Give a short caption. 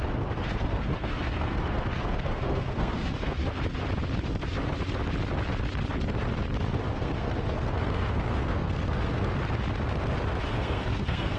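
Heavy wind buffeting the microphone of a Royal Enfield Continental GT 650 ridden at high speed, a steady rush of noise with the bike's engine running underneath.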